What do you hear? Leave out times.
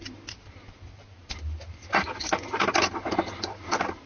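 Small steel hardware (a bolt, nuts, washers and a flat metal bracket) clinking and clicking faintly as it is handled and fitted together.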